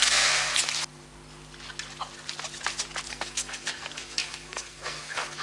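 A sign being forced off its fixing: a loud rasping crack lasting about a second, then a quieter run of light, irregular clicks and taps over a low steady hum.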